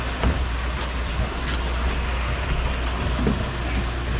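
Steady low rumble of a sportfishing boat with wind buffeting the microphone and the sea washing alongside.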